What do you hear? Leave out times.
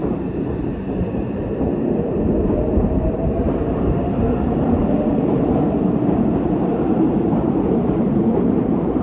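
Meitetsu 2000 series μSKY limited-express train pulling out of an underground platform on an out-of-service run. Its wheels and running gear rumble louder as it gathers speed and its cars pass close by.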